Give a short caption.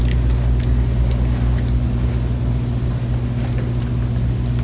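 Steady low hum of room background noise, with a few faint clicks.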